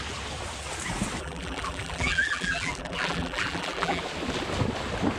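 Feet splashing while wading through a shallow muddy stream, with a hunting dog's high, wavering whine a little over one and a half seconds in.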